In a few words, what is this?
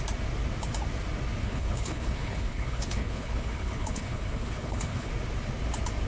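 computer mouse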